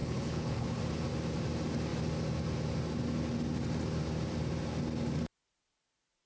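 Steady drone of a light aircraft's engine and propeller heard from inside the cabin, with rushing air noise over a few steady engine tones. It cuts off abruptly about five seconds in, leaving near silence.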